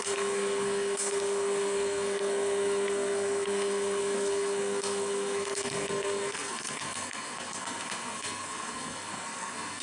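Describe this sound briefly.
Kitchen utensils clinking and knocking, a metal spoon tapping against bowls and containers as spices are measured in.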